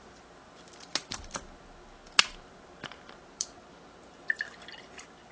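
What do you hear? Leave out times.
A plastic drink bottle being handled and opened: a few sharp clicks and snaps of the cap.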